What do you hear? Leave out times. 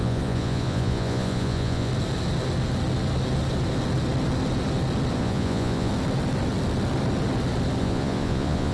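RC model SR22 trainer plane's motor and propeller running steadily in flight, with a steady hum and heavy wind rush, as picked up by an action camera mounted on the plane.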